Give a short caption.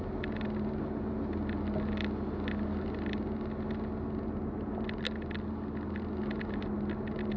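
Expedition vehicle's engine running steadily at a constant pitch while driving on a rough dirt track.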